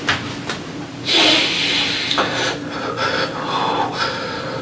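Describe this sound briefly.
A distressed man breathing heavily and sniffing.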